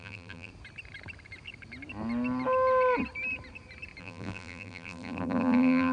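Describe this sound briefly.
Cattle mooing.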